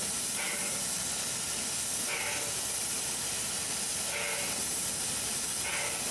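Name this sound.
steam locomotive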